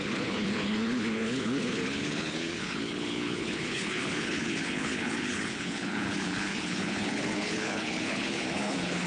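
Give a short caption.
Engines of several vintage motocross motorcycles racing, revving up and down, their pitches rising and falling and overlapping.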